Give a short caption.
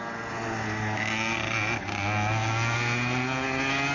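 Go-kart engine running hard, its pitch rising and falling several times as the kart speeds up and slows through its laps.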